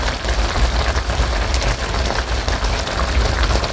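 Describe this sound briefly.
Soy-and-chili sauce bubbling and sizzling in a frying pan as tofu and onions simmer: a dense, steady crackle over a low rumble.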